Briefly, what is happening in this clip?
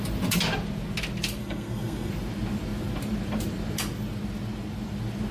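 Steady low hum of a cruise ship's engine-room machinery.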